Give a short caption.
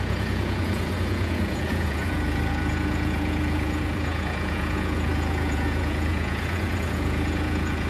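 Massey Ferguson 5245 tractor's diesel engine running steadily, heard close up from the driver's seat while the tractor is under way.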